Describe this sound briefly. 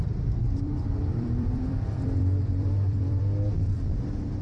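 Porsche 911 (997) Carrera 4S flat-six engine running on the move under a loud low rumble.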